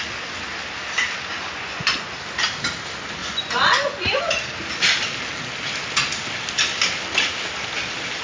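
Hail and heavy rain pelting down: a steady hiss broken by many sharp ticks of hailstones striking hard surfaces.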